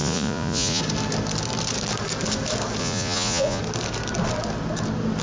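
Sandwich wrapping paper crinkling and crackling in quick, irregular bursts as it is folded and rolled tightly around a sandwich, over a steady low hum.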